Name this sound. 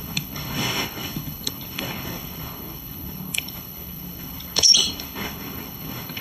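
lovebird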